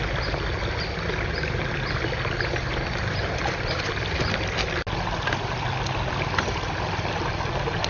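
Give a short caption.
Steady rush of a stream's running water, with a thin high whine that comes and goes.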